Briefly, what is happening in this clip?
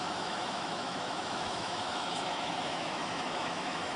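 Idling vehicle engines running steadily.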